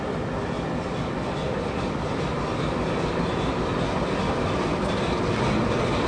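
A Class 08 diesel shunter running as it hauls passenger coaches away from the platform, its engine mixed with the sound of the coaches rolling along the track.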